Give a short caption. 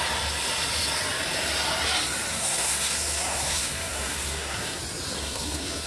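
Vacuum cleaner running, its nozzle sucking over the amplifier rack in a car's boot. The hiss swells and eases as the nozzle is moved.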